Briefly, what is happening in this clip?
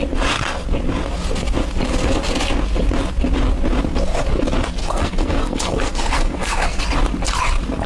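Close-miked biting and chewing of soft, fluffy shaved 'cotton' ice: a steady run of soft crunches.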